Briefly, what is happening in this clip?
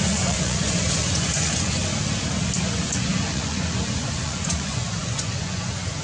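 A steady low hum, like a motor running, with people's voices in the background.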